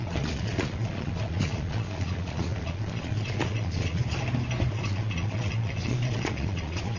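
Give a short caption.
Engines running.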